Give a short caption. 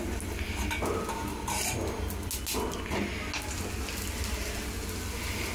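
Perforated steel skimmer scraping and clinking against a stainless steel kadai as slices of bread are moved in hot ghee.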